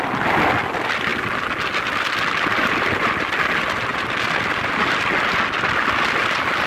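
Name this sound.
wind noise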